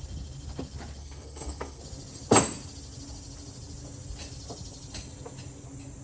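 Several light clicks and knocks, and one sharp, loud knock a little before the middle, over a steady low hum.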